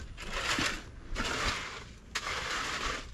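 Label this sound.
shovel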